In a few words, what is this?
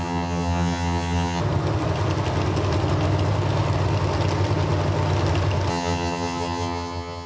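truck engine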